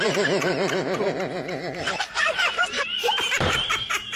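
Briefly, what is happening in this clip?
A person snickering.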